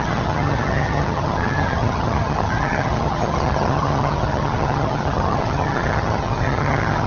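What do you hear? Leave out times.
A bird calling repeatedly, many short arched chirps, over a steady low outdoor rumble.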